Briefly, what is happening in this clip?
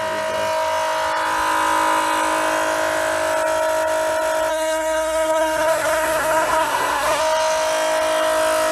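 Milwaukee M18 cordless transfer pump running steadily with an even, high-pitched motor hum as it draws used engine oil out of a generator into a jug.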